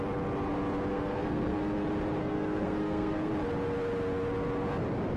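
Yamaha R1 inline-four sportbike engine running under way and holding a steady note. Near the end the note breaks up as the revs change.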